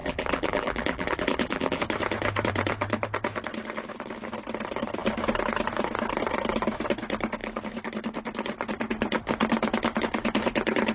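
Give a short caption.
Metal spoon beating rapidly against a stainless steel bowl, a fast run of clicks and scrapes, as coffee, sugar and hot water are whipped by hand into a foam.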